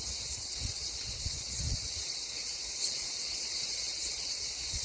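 Outdoor ambience: a steady high-pitched hiss, with occasional faint low rumbles of wind buffeting the microphone.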